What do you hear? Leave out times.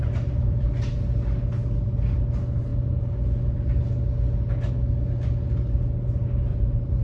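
Room tone: a steady low hum with a faint steady higher tone above it, and scattered faint small clicks and rustles.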